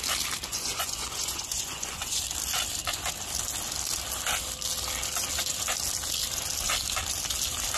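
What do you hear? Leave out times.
Light rain falling on a garden.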